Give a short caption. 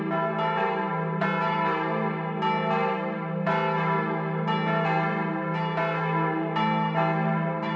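Church bells cast by the Otto foundry of Hemelingen in 1951, swung electrically in their tower and heard from inside the belfry.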